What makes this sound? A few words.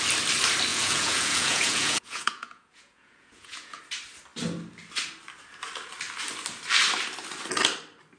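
wire brush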